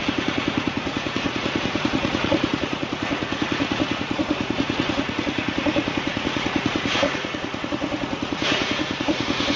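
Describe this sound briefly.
Engine-driven sawmill circular saw ripping a timber of bayur (wadang) wood lengthwise. The engine runs steadily with an even pulse, while the hiss of the blade cutting rises and falls as the timber is pushed through, with occasional clatter of wood.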